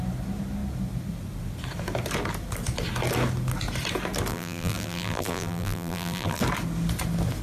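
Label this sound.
binder pages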